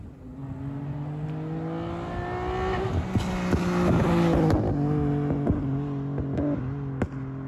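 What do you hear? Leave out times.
Nissan Maxima 3.5 V6 through an ISR single-exit exhaust accelerating toward and past the listener.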